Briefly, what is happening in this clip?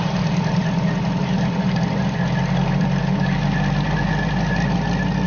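Airboat engine and propeller running loud.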